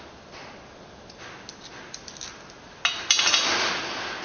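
Steel parts of a home-built car rotisserie being handled at its bearing mount: a few sharp metallic clinks about one and a half to two and a half seconds in, then a couple of seconds of clattering and rubbing as the arm is worked into place.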